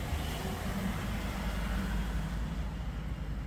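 Low, steady rumble of nearby road traffic, a little louder around the middle.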